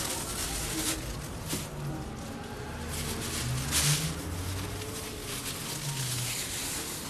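Thin plastic produce bag rustling and crinkling as a bag of leafy greens is gathered and handled, in several short bursts, the loudest about three and a half seconds in.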